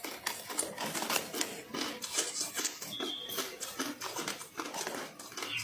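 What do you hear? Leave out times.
A person chewing crunchy ice close to the microphone: a rapid, continuous run of sharp crunches.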